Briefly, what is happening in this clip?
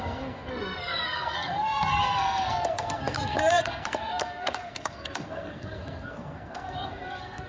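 Indoor volleyball play in a large gym: the ball is struck and slapped, sneakers squeak on the hardwood floor, and players call out.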